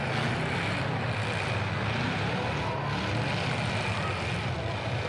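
Demolition derby cars' engines revving and running, loud and steady, coming up sharply right at the start.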